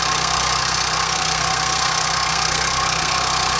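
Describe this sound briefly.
Small gas engine of a 25-ton hydraulic log splitter running steadily.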